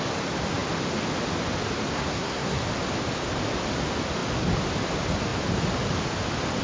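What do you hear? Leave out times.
Steady, dense rush of falling water from a waterfall.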